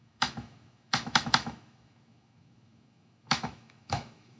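Computer mouse clicking on the keys of an on-screen calculator: one click, a quick run of about four, then three more single clicks spaced out.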